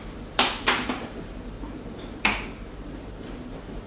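Three sharp clicks from handling an oil bottle and spoon while oil is poured into the cooker bowl: two close together about half a second in, and one more about two and a half seconds in.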